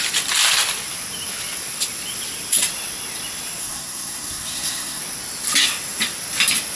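About five short, sharp clicks, unevenly spaced, the loudest about five and a half seconds in, over a faint steady high-pitched whine.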